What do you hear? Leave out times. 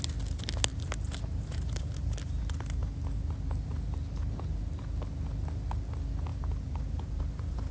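A rabbit chewing dry fallen leaves.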